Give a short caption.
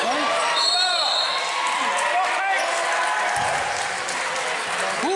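Basketball game in a gym: a ball bouncing on the hardwood floor, sneakers squeaking, and players and spectators calling out in an echoing hall.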